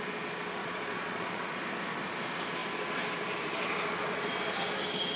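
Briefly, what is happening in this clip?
Bandsaw running and cutting through a foam block, a steady whir.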